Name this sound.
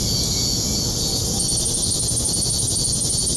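insect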